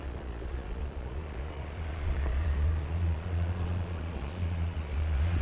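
TasRail TR class diesel locomotive TR08 hauling a loaded cement train, its diesel engine giving a steady low rumble that grows louder about one and a half seconds in.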